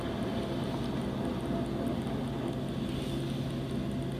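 Steady low rumble and engine hum of a train passing at a distance, with no change in level.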